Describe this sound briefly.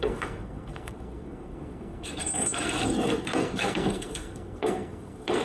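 Lever-arm guillotine photo cutter chopping a sheet of passport photos: several bursts of sharp clacks and knocks as the blade arm is worked down and up, with short pauses between bursts.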